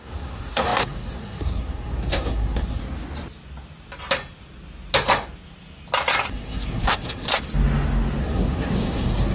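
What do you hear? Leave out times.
Hand cleaning of greasy aluminium jigsaw parts: a wooden stick scraping grease out of the housing, sharp clicks and knocks as the parts are handled and put in a tray.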